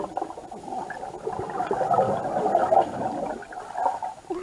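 Muffled underwater bubbling and churning water heard through a submerged camera as a swimmer tumbles and breathes out air bubbles. It builds toward the middle and dies away near the end.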